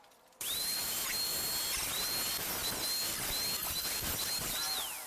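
Angle grinder with a thin cutting disc cutting through a 0.75 mm galvanized light-steel C-channel. The motor's high whine comes up about half a second in, dips in pitch several times as the disc bites into the metal, and falls away as the grinder spins down near the end, over a harsh hiss of disc on steel.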